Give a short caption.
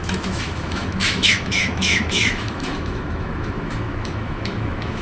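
A bird calling.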